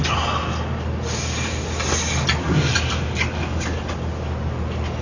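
Buckwheat noodles being slurped and chewed close to the microphone, wet and hissy for the first two seconds or so, followed by a few short sharp clicks, over a steady low hum.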